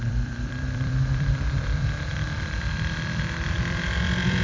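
1.8-litre turbocharged four-cylinder engine pulling under gradually increasing throttle in second gear, its pitch rising steadily as the revs climb and its level slowly growing.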